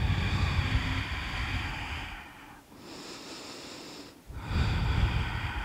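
A woman's slow, deep breathing: two long breaths, the first lasting about three seconds and the second starting about four and a half seconds in, with a quieter stretch between them.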